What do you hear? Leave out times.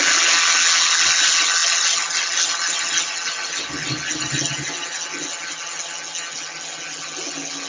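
Small cordless electric screwdriver whirring as it drives a 60 mm screw into 3D-printed plastic parts.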